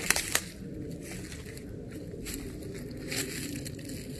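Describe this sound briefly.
Footsteps crunching through dry leaf litter and undergrowth on a forest floor.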